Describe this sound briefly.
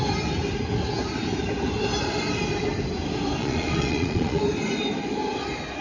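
Freight cars of a long Norfolk Southern intermodal train rolling past on the rails.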